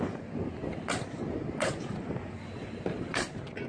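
Three sharp, irregularly spaced bangs of nails being driven into plywood roof decking, over the steady noise of passing street traffic.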